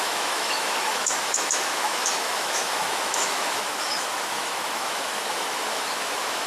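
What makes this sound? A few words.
outdoor ambience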